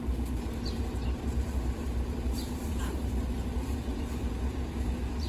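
Steady low rumble of street traffic, with a vehicle engine idling nearby. A few faint short high chirps sound over it.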